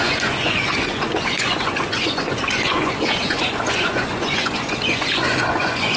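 Close-miked eating sounds: many short wet smacks and crisp crunches of chewing, with raw leafy greens rustling as a handful is gathered by hand.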